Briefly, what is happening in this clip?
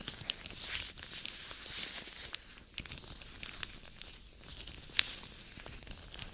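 White rubber gloves rubbing and brushing against and around the ears of a binaural microphone.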